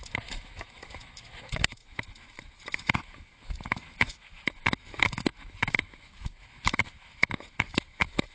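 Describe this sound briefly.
A freerunner's footsteps, landings and hands striking pavement, roof and ledges, heard close up from a body-worn GoPro.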